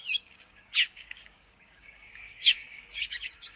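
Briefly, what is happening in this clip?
Amethyst sunbirds chirping.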